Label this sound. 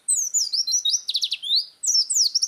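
white-eye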